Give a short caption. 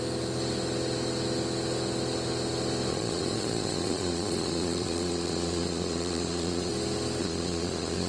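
Steady drone of a light aircraft's piston engine and propeller in cruise, heard from inside the cabin.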